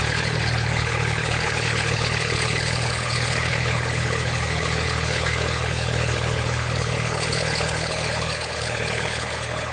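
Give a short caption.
Engine running steadily with a low, even drone under a mechanical rattle, heard as the miniature tractor tows the other by its chain.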